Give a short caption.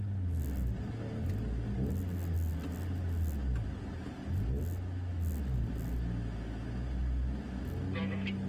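Toyota Vios race car's engine heard from inside the cabin. It revs up and down.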